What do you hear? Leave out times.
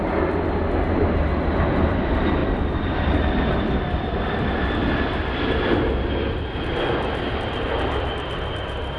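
Four jet engines of a Boeing 747 Shuttle Carrier Aircraft running as it flies low past on its landing approach: a steady roar with a high whine that slowly falls in pitch as the plane goes by.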